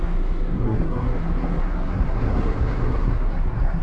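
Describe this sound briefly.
BMW's engine pulling at speed on a race track, heard inside the cabin with road and wind noise; the sound is loud and steady throughout.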